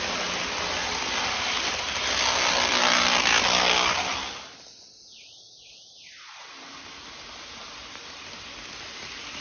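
Model trains running on sectional track: wheels rolling on the rails with a faint motor whir, swelling as the train passes close, then dropping suddenly about halfway through to a quieter, more distant running sound.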